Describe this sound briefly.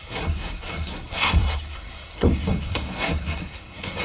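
A long metal pole being handled and set onto a boat's upright supports: irregular knocks, scrapes and rubbing.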